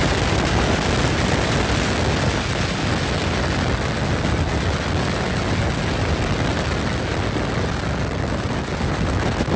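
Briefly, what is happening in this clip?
Wind buffeting hard on the microphone in an open-cockpit ultralight in flight, with the aircraft's engine running underneath.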